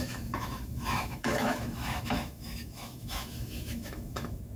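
Spatula scraping and knocking against a nonstick frying pan as a grilled cheese sandwich is slid onto it and flipped over: a series of light knocks and scrapes, the loudest about one and a half seconds in.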